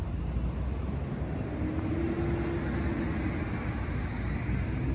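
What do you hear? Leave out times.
Road traffic: several cars pass by one after another, each swelling and fading, over a steady low rumble.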